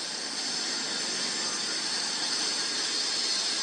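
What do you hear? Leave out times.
A roosting colony of flying foxes squealing and chattering together, a dense, steady, high-pitched din of many overlapping calls.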